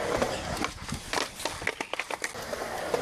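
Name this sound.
skateboard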